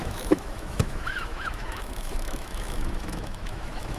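Wind buffeting the microphone over choppy water while a hooked red drum splashes at the surface beside the boat, with a couple of sharp knocks in the first second and two short high chirps about one and a half seconds in.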